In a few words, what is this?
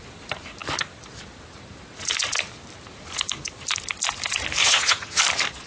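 plastic wrapper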